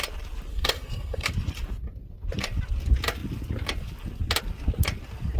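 Riding a bicycle along a rough path: wind rumbling on the microphone, with irregular clicks and rattles from the moving bike.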